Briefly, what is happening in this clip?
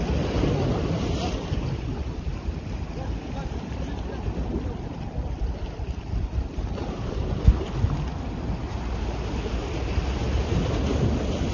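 Wind rushing over the microphone above the wash of small sea waves on shoreline rocks, with a few brief knocks.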